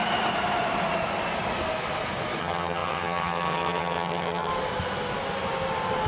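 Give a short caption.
Tokyo Metro Hanzomon Line-stock electric train passing at close range, its traction motors giving a loud, high-pitched whine of several tones that slowly fall in pitch, over the rumble of wheels on rail.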